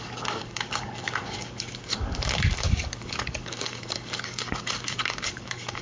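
Foil Pokémon TCG booster pack (Lost Thunder) crinkling and crackling as its sealed seam is pried open with a thin wooden stick, in a rapid, irregular run of small crackles and clicks.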